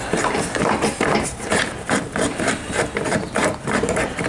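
Hand screwdriver turning a screw out of a plastic mower body panel, the screw held by a locking nut underneath: a string of light, irregular clicks and scraping rubs.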